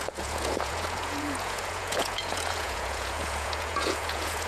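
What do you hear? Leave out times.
Crabs and eggs frying in a wok over a wood fire: a steady sizzle, with the spatula scraping and knocking against the pan as the crabs are stirred.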